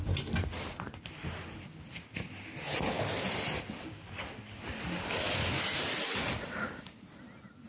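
A cat's paws reach under a door, batting a small ball with a few light knocks on the floor and door, then two longer rustling scrapes, the second the loudest.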